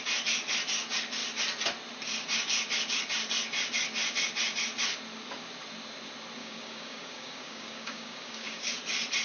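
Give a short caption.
Hand wire brush scrubbing a TIG-welded aluminum plate in rapid back-and-forth strokes, brushing the white residue off the welds.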